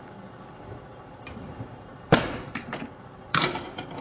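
Metal portafilter knocking against an E61 espresso group head as it is fitted under a freshly installed group gasket: one sharp clank about two seconds in, light clinks, and a second knock near the end.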